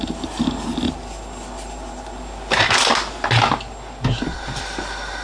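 Hands pressing and turning balls of raw minced beef on a wooden board, a soft squishing, then two short loud rushing bursts about two and a half seconds in.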